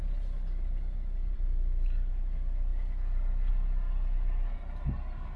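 Car driving on a winding mountain road, a steady low rumble of engine and road noise heard from inside the car. The rumble drops away about four and a half seconds in, with a single knock.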